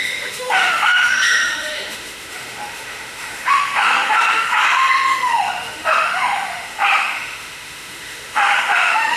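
A husky-type dog whining and yipping in a run of about six high, wavering cries, some sliding down in pitch. He is fussing for his absent owner while a stranger handles him.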